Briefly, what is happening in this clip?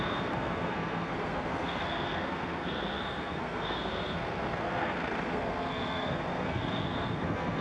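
Building fire alarm sounding in the temporal-three evacuation pattern.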